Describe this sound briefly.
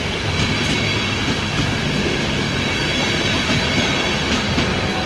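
ÖBB passenger train's coaches running past on the track.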